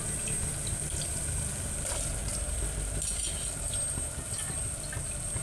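Soaked long-grain rice tipped from a steel vessel into an aluminium pressure cooker of tomato masala: a faint wet patter, with a sharp click about one and a half seconds in and a few light clicks a second later. A faint steady high whine runs underneath.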